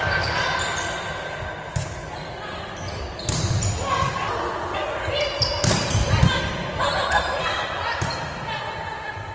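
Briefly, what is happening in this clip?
Indoor volleyball being played in a large echoing sports hall: repeated sharp smacks of the ball being passed, set and hit, mixed with players calling and spectators shouting.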